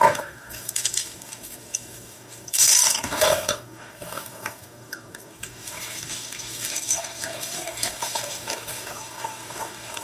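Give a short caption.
White wine poured from a bottle into a stemmed wine glass.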